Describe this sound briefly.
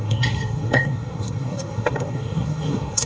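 Steady low background hum with a few sharp, light clicks and clinks scattered through it.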